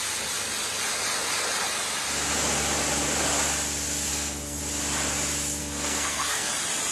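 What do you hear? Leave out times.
Car-wash high-pressure lance spraying water onto a cow's head: a steady hiss of the jet.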